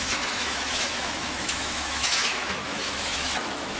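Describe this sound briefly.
Concrete block making machine running.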